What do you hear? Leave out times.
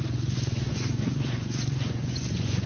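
Footsteps crunching on dry straw along a path, over a steady low pulsing rumble.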